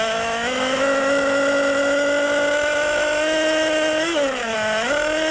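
Freshly rebuilt OPS .21 (3.5 cc) two-stroke nitro marine engine running on a test stand at high, steady revs. The pitch rises a little under a second in, then sags briefly and recovers about four and a half seconds in.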